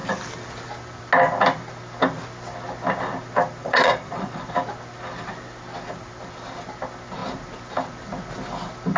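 A 9/16-inch steel pedal axle being threaded by hand into a bike's crank arm: scattered light metal clicks and knocks as the parts are handled and turned, the loudest about three and a half seconds in.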